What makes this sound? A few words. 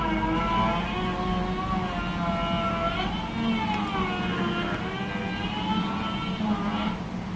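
engine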